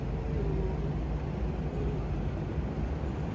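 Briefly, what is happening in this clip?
Steady city-road traffic noise of buses and cars running past, with a low engine hum underneath.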